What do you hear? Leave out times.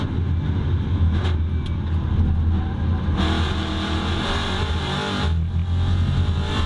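Aston Martin V8 Vantage GT4 race car's V8 engine heard from inside the cockpit at speed, its pitch climbing again and again through the gears.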